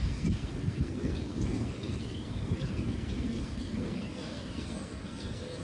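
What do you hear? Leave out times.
Field ambience: many small birds chirping and twittering, scattered all through, over a low rustling rumble of leaves and wind.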